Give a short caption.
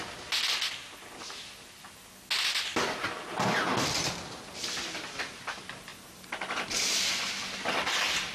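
Gunfire: scattered single shots and short bursts, each trailing off in an echo, with several louder reports spread through.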